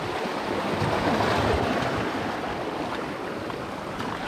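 Sea surf washing against the shore rocks: a wave swells to its loudest about one and a half seconds in, then eases off.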